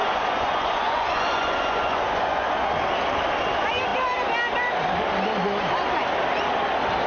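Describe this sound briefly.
Boxing arena crowd noise.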